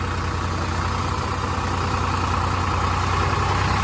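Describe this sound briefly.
Tractor diesel engine running as the tractor drives along, a steady low drone that grows gradually louder.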